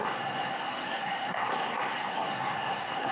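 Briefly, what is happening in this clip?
Peeled garlic cloves dropped by hand into glass jars of chopped dill: a few short, light clicks and taps of cloves against the glass.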